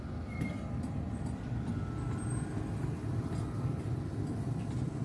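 GEU40 diesel-electric locomotive running as it passes close by: a steady low engine drone.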